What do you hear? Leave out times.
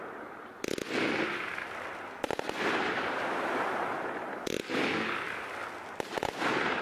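Weco 'Black Widow' 36-shot XXL brocade firework battery firing.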